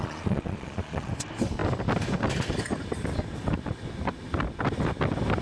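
Express train coach running at speed on the rails: a steady low rumble with a dense, irregular clatter of wheels and coach fittings.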